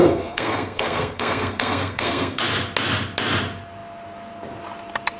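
Machine vise being cranked tight on a mild steel block: a run of about nine sharp metallic clicks, evenly spaced at roughly two and a half a second, which then stop, followed by a couple of faint ticks near the end.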